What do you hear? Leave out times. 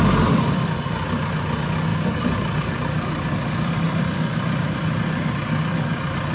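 JCB 3DX backhoe loader's diesel engine idling and rising to higher revs in several stretches as the backhoe arm is worked.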